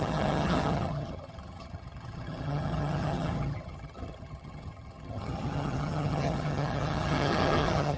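Mitsubishi Pajero's engine revving up and falling back in three surges as the loaded 4x4 with its trailer strains to drive free after getting stuck against a fence post.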